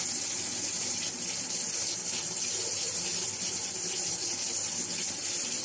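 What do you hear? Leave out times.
A steady rushing hiss, like running water.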